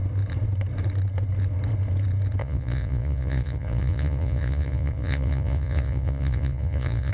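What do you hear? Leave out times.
Loud, steady low rumble of a moving bicycle, picked up by a GoPro Hero 2 mounted on the seat post: road vibration from the tyres on a brick street carried into the camera, mixed with wind noise.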